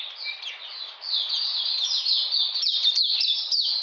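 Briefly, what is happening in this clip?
Caged white-eye singing a long, rapid, high-pitched twittering warble.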